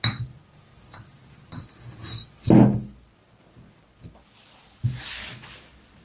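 Painted glass soda bottles knocking and clinking as one is set down beside the others in a jute-rope basket: a light clink with a short ring, a few small taps, then one louder knock a little before the middle. A brief rustle follows about four and a half seconds in.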